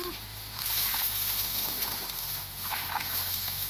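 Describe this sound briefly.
Hands groping through shallow muddy water, with soft sloshing and small splashes at irregular moments.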